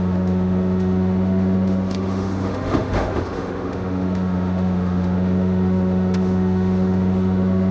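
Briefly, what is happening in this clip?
Vehicle engine running steadily while climbing a mountain road.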